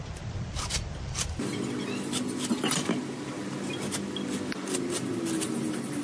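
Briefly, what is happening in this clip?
A pen scratching marking lines onto planed wood, with the clicks and scrapes of a metal rafter square being set down and slid across the board.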